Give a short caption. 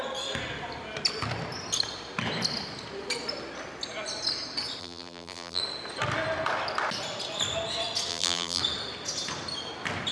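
Basketball bouncing on a hardwood gym floor during play, a series of thuds that echo in the large gym, with players' voices around it.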